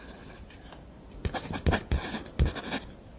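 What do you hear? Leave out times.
Nataraj blue ballpoint pen drawing on paper: quick, irregular scratchy strokes in runs.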